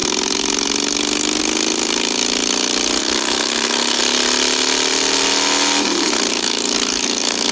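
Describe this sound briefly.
Motorcycle engine running at road speed, with a steady rush of wind on the microphone.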